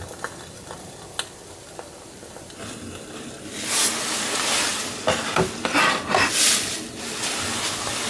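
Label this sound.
handling noise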